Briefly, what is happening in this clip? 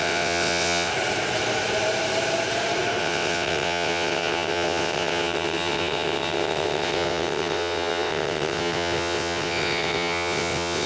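E233-8000 series electric train pulling out and accelerating past.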